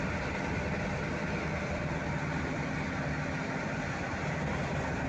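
Steady engine hum and road noise inside a moving vehicle's cabin.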